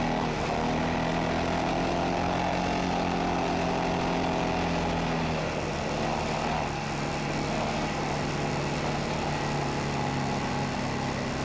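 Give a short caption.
ATV engine idling.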